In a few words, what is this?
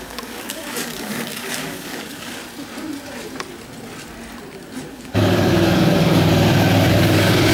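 car engine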